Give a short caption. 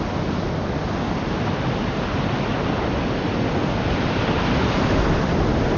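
Whitewater rapids rushing loudly and steadily around a kayak, heard up close from the boat.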